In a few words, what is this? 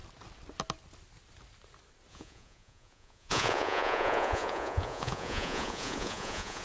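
gunshot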